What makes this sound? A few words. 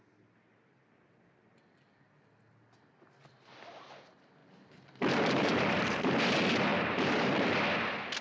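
gunfire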